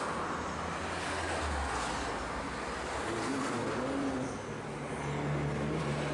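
A car engine running nearby: a steady low hum under a broad noisy rush, growing a little louder in the last couple of seconds.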